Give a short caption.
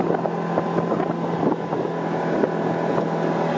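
Ferrari 430 Scuderia Spider 16M's 4.3-litre V8 heard from the open cockpit while driving, over wind and road noise. Mostly a steady engine note.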